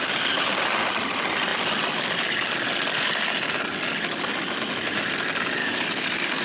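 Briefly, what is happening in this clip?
New Bright radio-controlled toy Corvette Z06 driving over rough asphalt.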